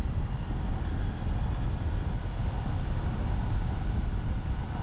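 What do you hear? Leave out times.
Motorcycle engine running steadily as the bike rides along, heard from on board, under a heavy low rumble.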